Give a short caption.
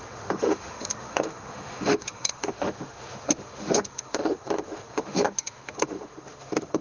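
Small metal clicks and scrapes as the retaining nut is turned off the back of an old RV compartment-door thumb lock by hand, the nut and lock clinking.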